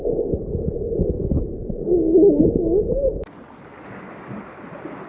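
Muffled underwater sound picked up by an underwater camera: low sloshing and soft knocks, with a wavering tone from about two seconds in. About three seconds in it cuts sharply to a quieter, airier hiss of wind over the sea.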